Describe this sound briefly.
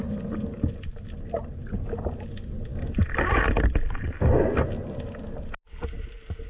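Muffled underwater sounds as a wooden speargun's rubber bands are stretched back and hooked onto the shaft.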